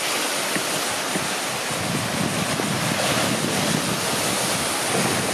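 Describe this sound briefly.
Sea surf washing steadily, with wind buffeting the microphone. A few faint taps of a knife on a plastic cutting board come through.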